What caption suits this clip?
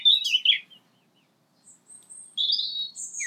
Soundscapes > Nature
An recording from RSPB Langford Lowfields. Edited using RX11.